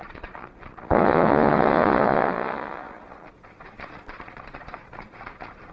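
An explosion about a second in: a sudden blast that stays loud for over a second, then dies away over the next second. Scattered sharp crackles before and after it.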